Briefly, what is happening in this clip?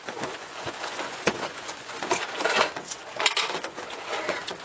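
Hard plastic bird-feeder housing and camera bracket knocking and clicking as they are handled and fitted together, a run of short irregular taps and clatters.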